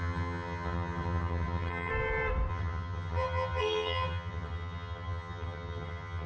Grevenbroich Am Sodbach, Grevenbroich, Deutschland - Parking spot
Traffic jam in the parking lot
Grevenbroich, Germany